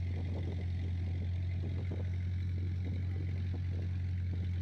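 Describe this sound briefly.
Fishing boat's engine running steadily at a constant speed, a loud, unbroken low drone.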